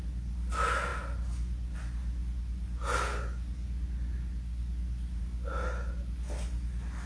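A person breathing out hard three times, about every two and a half seconds, in time with dumbbell reverse-fly reps, over a steady low hum.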